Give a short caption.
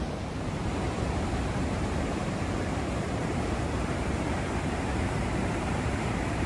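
Steady rushing of a large river waterfall and its rapids, a mass of water pouring over rock ledges.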